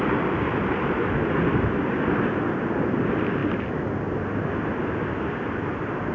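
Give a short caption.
Wind buffeting the microphone: a steady rushing noise with no distinct events.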